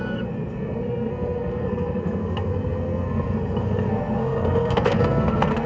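Racing car engine heard from inside the cabin with road and wind noise. The engine eases off as the car brakes for a corner, then pulls hard and rises in pitch as it accelerates out, with a few sharp clicks about four and a half seconds in.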